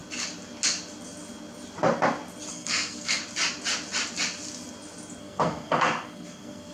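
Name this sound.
pepper grinder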